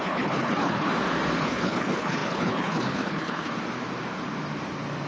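Road traffic on a multi-lane road: a steady hiss of tyres and engines from passing cars, easing off slightly after about three seconds.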